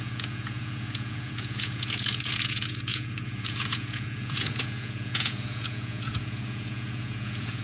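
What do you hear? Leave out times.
Small plastic model parts clicking and rattling as they are handled, many short irregular clicks over a steady low hum.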